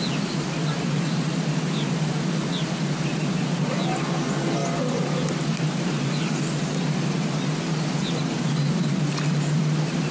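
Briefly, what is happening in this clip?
Scattered short bird chirps over a steady low hum.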